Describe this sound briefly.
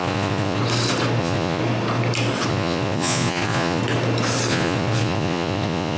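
A person slurping hot sundae gukbap off a wooden spoon and scooping more from an earthenware pot, with several short slurps and mouth sounds.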